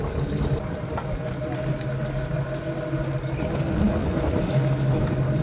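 A fishing boat's engine running steadily with a low hum.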